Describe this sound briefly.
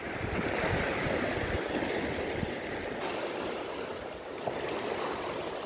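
Small sea waves washing and lapping over a rocky reef flat at the shoreline.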